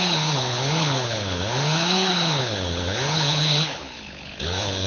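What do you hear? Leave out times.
Stihl MS201 two-stroke chainsaw cutting into a dead blue cedar trunk, run at full throttle in repeated bursts with the engine pitch dipping and climbing back as it bogs under the cut and the throttle is worked.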